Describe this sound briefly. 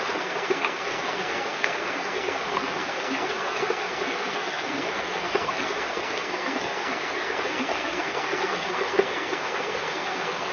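Steady rushing and burbling of a flowing river, with a few faint clicks scattered through it.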